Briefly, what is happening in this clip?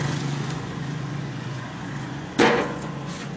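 A street broom and a dustpan scraping dirt and grit on asphalt, in several rough strokes.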